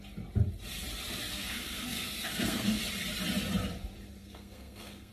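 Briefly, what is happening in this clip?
A single knock.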